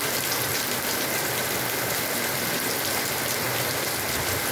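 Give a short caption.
Heavy rain falling steadily: a dense, even hiss with many close drop ticks as it hits leaves and ground.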